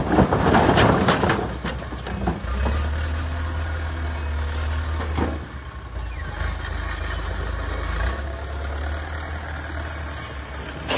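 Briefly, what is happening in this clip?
Backhoe loader's diesel engine running.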